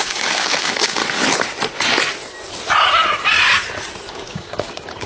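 Blue-and-gold macaw biting into a green coconut's husk with its beak: a quick run of sharp crunching clicks and cracks, then a harsh rasping sound lasting about a second from about two and a half seconds in.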